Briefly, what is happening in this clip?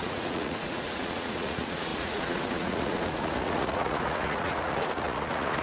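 Loud, steady rushing noise of a turbine-powered RC sport jet and the air rushing past it, with no clear whine.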